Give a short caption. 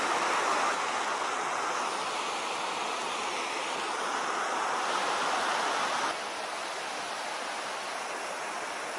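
Steady rushing and roaring of a river's rapids pouring over rock ledges.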